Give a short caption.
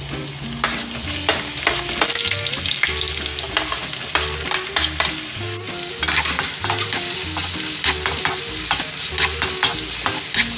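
Onion and ginger sizzling in hot annatto oil in a nonstick wok, with a wooden spoon stirring and clicking against the pan many times; later the pan holds boiled beef tripe, lung and heart being stirred and sizzling.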